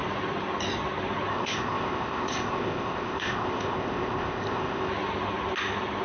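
Eating noises from a person eating noodles with chopsticks from a ceramic bowl: about six short, sharp, wet clicks spread irregularly over the few seconds, over a steady low hum.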